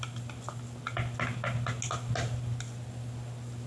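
Light, irregular clicks and taps of a thin stirring stick against a bowl as slime ingredients are mixed, thickest between about one and two and a half seconds in, over a low steady hum.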